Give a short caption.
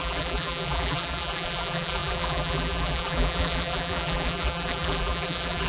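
Iwata spray gun with a platinum air cap spraying clear coat: a loud, steady hiss of compressed air atomising the paint, with a low steady rumble of the spray booth's airflow beneath.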